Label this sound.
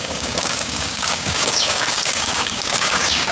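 fish splashing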